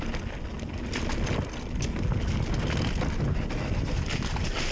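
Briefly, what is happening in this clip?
Mountain bike rolling fast along a bumpy dirt and grass trail, heavy wind buffeting the microphone, with tyre noise and scattered knocks and rattles from the bike over the bumps.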